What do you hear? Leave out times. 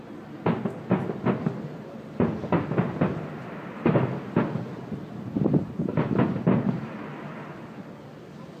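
Aerial fireworks shells bursting.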